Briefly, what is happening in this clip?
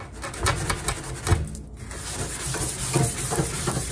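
Hand scrubbing the stainless steel side panel and vent slots of a toaster oven, in runs of quick back-and-forth rubbing strokes broken by short pauses.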